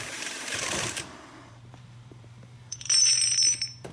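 Electric floor grinder running over the floor with a harsh grinding noise that stops abruptly about a second in, leaving a faint hum. About three seconds in, small hard pieces clatter onto a tile floor with a bright, ringing clink that lasts about a second.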